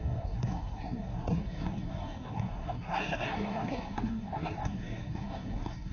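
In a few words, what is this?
volleyball hit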